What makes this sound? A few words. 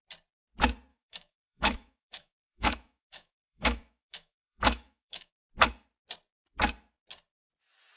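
clock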